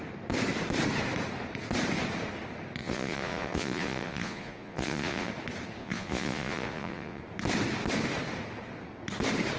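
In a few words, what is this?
fireworks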